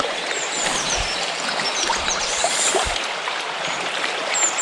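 A river's current flows in a steady rush of water. Faint, short, high chirps come through it several times.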